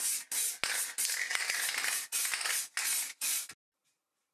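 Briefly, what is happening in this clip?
Aerosol spray can hissing in a long run of short bursts in quick succession.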